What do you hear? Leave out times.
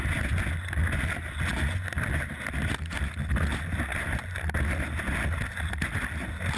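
Skis sliding and scraping over packed snow, heard through a GoPro mounted on the ski, with a steady low rumble and wind buffeting on the microphone.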